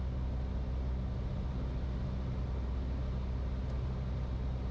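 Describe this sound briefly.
Piper Warrior's four-cylinder Lycoming engine and propeller droning steadily, heard inside the cockpit.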